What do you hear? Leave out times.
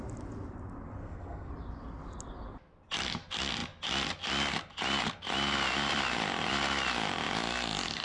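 Power drill run in several short bursts.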